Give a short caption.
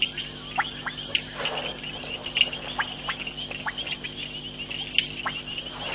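Night chorus of frogs and insects at a waterhole: a steady high-pitched trilling throughout, with scattered short calls that fall in pitch.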